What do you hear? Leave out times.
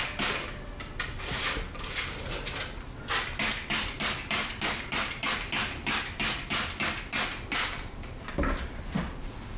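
Trigger spray bottle misting a houseplant's leaves.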